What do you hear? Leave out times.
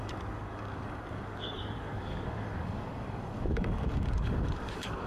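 Wind buffeting the microphone in repeated gusts, with the squeak and tick of a squeegee's rubber blade being drawn across window glass.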